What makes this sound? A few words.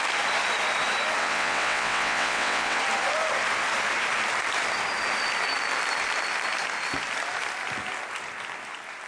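applause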